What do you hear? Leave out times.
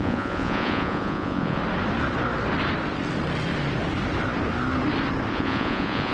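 Motocross bikes racing, their engines revving up and falling back again and again.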